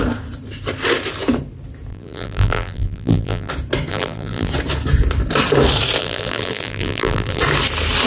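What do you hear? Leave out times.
Packaging of an LED fog-lamp bulb set being handled and opened by hand: irregular crinkling, rustling and tearing of a cardboard box and its wrapping, with louder bouts now and then.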